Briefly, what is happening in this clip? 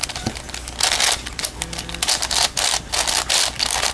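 Plastic layers of a V-Cube 7x7x7 puzzle cube being turned by hand: several short bursts of clicking, rattling clatter, one per turn or run of turns.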